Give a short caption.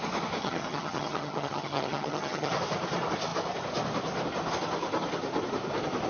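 NCB 'Austerity' 0-6-0 tank steam locomotive working a train of coaches past, its exhaust and the running of the train growing steadily louder.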